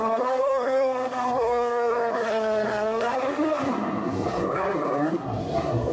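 2008 Suzuki Hayabusa's inline-four engine held high in the revs during a burnout, its pitch wavering and then rising about three seconds in. It then turns rougher and noisier before settling back to a steady high rev near the end.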